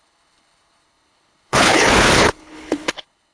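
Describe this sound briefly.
Two-way dispatch radio squelch.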